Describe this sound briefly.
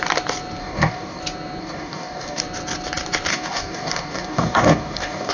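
Waxy paper wrapping crinkling as it is cut with scissors and peeled open: scattered small crackles and snips.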